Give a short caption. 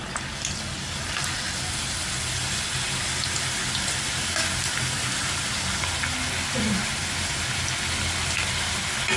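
Maida dough pieces deep-frying in hot oil in a kadai.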